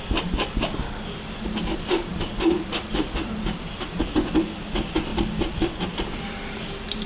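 Paintbrush dabbing and stroking on painted fabric: faint, irregular scratchy ticks, several a second, thinning out near the end.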